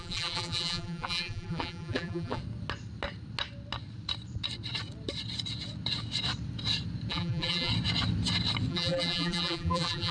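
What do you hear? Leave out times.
Stone pestle grinding chillies and palm sugar in an unglazed earthenware mortar (Indonesian cobek and ulekan): rapid scraping and rubbing strokes of stone on clay.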